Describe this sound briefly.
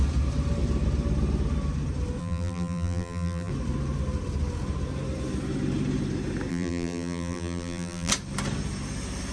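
1962 Ford Falcon's inline-six engine just after starting.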